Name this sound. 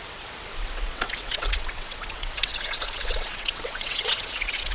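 hand washer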